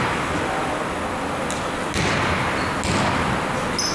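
Basketball bounced twice on a hardwood court by the free-throw shooter, each bounce echoing in the large arena hall. Faint high sneaker squeaks begin near the end.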